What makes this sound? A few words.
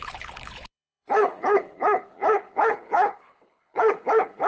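dog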